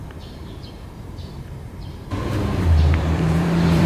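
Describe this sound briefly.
Outdoor ambience with a few faint short chirps.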